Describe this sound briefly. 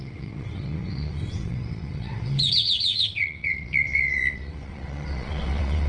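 Orange-headed thrush (Geokichla citrina) singing.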